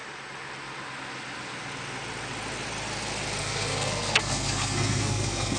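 1969 Plymouth Barracuda's V8 running at low speed as the car approaches and draws alongside, growing steadily louder. There is one short click about four seconds in.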